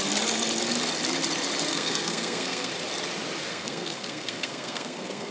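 The 3D-printed plastic 10-inch wheels of a pull cart rolling over a gravel path: a steady crackling crunch made up of many fine ticks.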